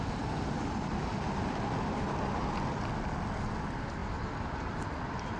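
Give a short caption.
Street traffic.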